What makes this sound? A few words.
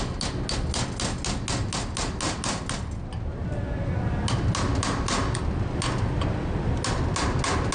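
hammer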